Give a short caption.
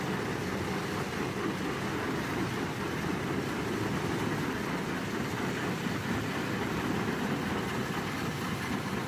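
Conjet Robot 327 hydrodemolition robot blasting concrete with its 1050-bar, 100 L/min ultra-high-pressure water jet: a loud, steady, unbroken noise.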